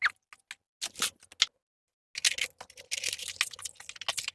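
Cardboard sleeves and plastic wrap around shipped plant pots crackling and rustling as they are lifted from a box and handled. Scattered light clicks come first, then a short break about two seconds in, then denser crinkling.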